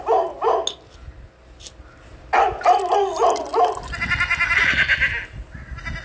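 Dog barking: a quick run of about four barks, then a second run of barks about two and a half seconds in.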